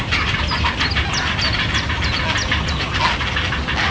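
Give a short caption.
Grey heron chicks begging in the nest with a continuous, fast ticking chatter, a sign of chicks asking the adult for food.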